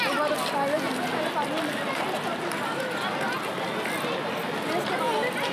Rajpath, Rajpath Area, Central Secretariat, New Delhi, Delhi, India - 15 India Gate fields
Sunday walk at India Gate fields
2 March 2016, 15:11